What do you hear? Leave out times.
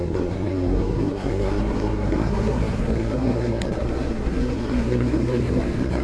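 KTM Duke 390's single-cylinder engine under hard acceleration through the gears. Its pitch climbs steadily in each gear and drops back at each upshift.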